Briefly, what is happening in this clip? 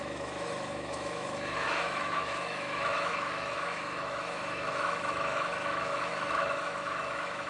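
Scroll saw running, its blade cutting through MDF as the workpiece is fed by hand. It runs steadily, growing harsher in several stretches of the cut.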